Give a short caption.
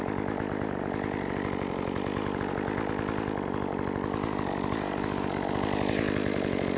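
Chainsaw engine idling steadily.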